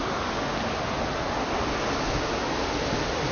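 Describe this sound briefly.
Steady rush of falling water from a waterfall, an even hiss and roar with no break.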